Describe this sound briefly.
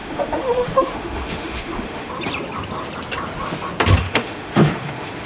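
Hens clucking softly close by.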